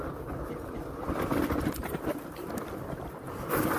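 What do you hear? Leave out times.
Two-wheel-drive fat-tire electric bike riding over rough desert ground.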